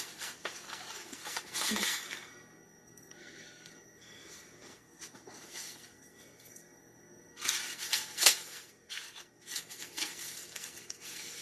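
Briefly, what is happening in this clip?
Hands rustling and crunching dry stuffing crumbs while pressing raw chicken breasts into the mix, in irregular bursts with a couple of sharp clicks.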